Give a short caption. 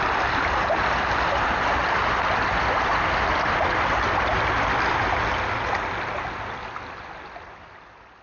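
Steady outdoor rushing noise, water-like.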